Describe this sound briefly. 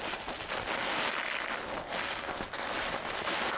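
Wet sponges loaded with a pasty mixture being squeezed by hand, in about four long swells of wet noise with small clicks between them.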